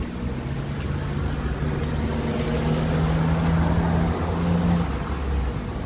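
A motor vehicle going by: a low engine hum with tyre noise that swells over a few seconds and then fades away.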